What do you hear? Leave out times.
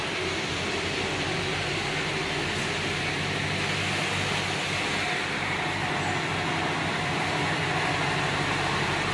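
Heavy diesel engines of road-paving machinery, a tandem road roller and an asphalt paver, running steadily.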